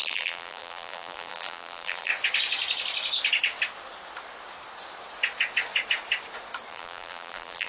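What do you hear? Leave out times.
Songbirds calling again and again over a steady patter of light rain.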